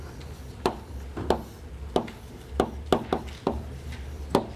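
Chalk knocking against a blackboard while writing: about eight short, sharp taps at irregular intervals, over a low steady hum.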